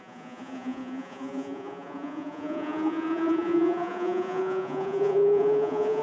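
Odakyu 1000-series electric train accelerating away from the station, heard from inside the car: the traction motors and inverter give a whine with several tones that rises steadily in pitch and grows louder as the train picks up speed.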